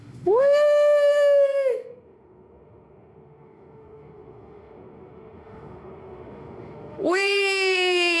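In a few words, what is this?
whoop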